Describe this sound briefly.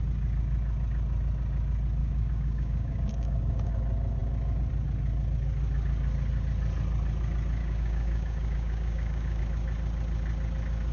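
Kubota M9000's four-cylinder diesel engine running steadily, heard from inside the tractor's cab.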